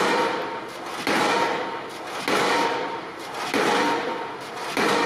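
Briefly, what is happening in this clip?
A piling rig's engine runs with a steady hum, with two single sharp knocks.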